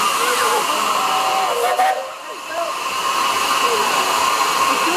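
A 4-8-2 steam locomotive hissing steadily as steam escapes around the top of its boiler. The hiss dips briefly about two seconds in, with faint voices underneath.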